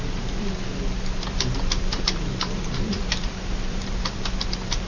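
Irregular clicking of a computer keyboard and mouse, short sharp clicks in loose clusters, as objects are picked and a command is typed. A low steady hum runs underneath.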